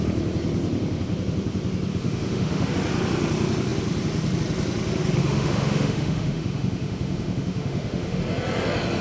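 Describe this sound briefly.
Street traffic: several motor vehicles pass one after another over a steady background of engine noise.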